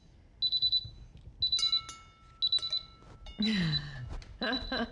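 Handheld personal carbon monoxide monitor alarming as it is bump-tested with 200 ppm bottled CO gas: short clusters of rapid, high-pitched beeps about once a second, screaming. A clink with a short ring sounds about two seconds in.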